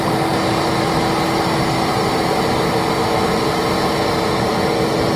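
Shop vacuum motor running steadily, powering a bee vacuum that draws honey bees through a hose: an even rush of air with a constant hum.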